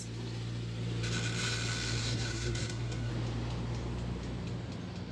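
Union countertop electric oven running while it preheats, giving a steady electrical hum, with a higher tone for a second or two near the start.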